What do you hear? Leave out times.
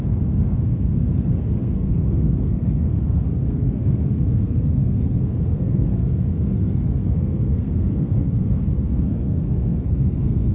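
Airbus A330-200 cabin noise during the climb after takeoff: a steady, loud, low rumble of the jet engines and airflow heard from a window seat, with no change in pitch or level.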